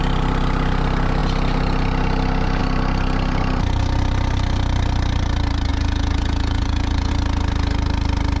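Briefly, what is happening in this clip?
Allis-Chalmers HD5 bulldozer's Detroit Diesel 2-71, a two-cylinder two-stroke diesel, running steadily under load as the dozer works through brush.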